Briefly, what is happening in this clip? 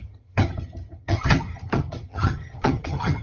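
An underpinning machine joining the corners of a wooden frame.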